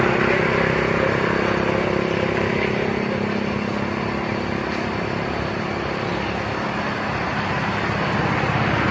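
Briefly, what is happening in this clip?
Motor traffic passing on a road: engine hum swelling and fading several times.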